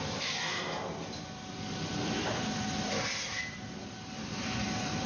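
Factory machinery running with a steady hum and a faint constant tone, cut by three short hisses of compressed air, likely from the robot's pneumatic suction gripper.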